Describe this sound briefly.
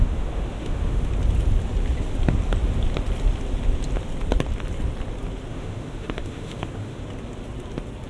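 Rain falling steadily, with many close, sharp raindrop ticks over a soft hiss.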